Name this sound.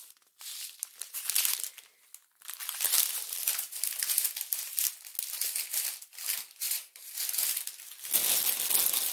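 plastic bag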